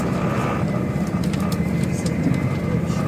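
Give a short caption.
Steady rumble of a moving vehicle heard from inside the cabin, with a faint steady hum above it.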